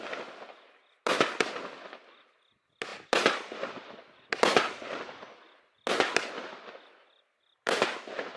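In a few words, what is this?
fireworks battery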